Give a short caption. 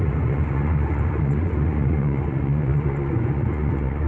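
Steady low rumble and road noise of a moving vehicle.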